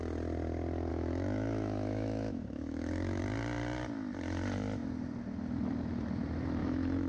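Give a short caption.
Quad bike engine running under way as the ATV is ridden over a dirt track. The revs drop and climb again several times with the throttle.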